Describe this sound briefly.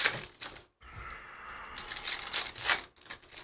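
Silver foil trading-card pack torn open and crinkled by hand.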